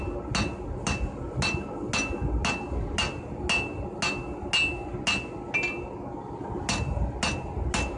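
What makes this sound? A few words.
anvil hammering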